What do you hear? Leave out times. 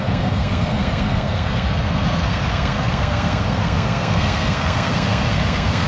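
John Deere S780 combine harvesting corn.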